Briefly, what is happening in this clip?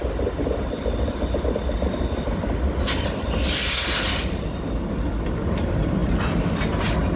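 Freight train rolling past.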